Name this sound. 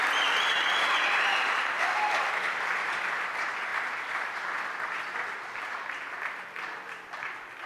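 audience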